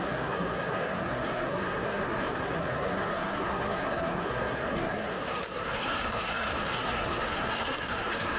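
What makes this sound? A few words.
ship engine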